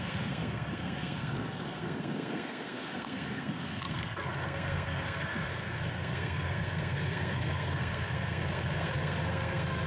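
Yanmar rice combine harvester running steadily as it cuts and threshes ripe rice. About four seconds in, the sound changes abruptly to a closer combine, and a steady whine from its machinery joins the drone.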